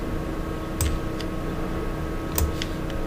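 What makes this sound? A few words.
computer mouse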